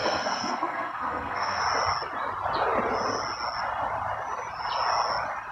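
Outdoor ambience: a steady rushing background hum, with a high, thin, even call about half a second long repeating roughly every second and a half.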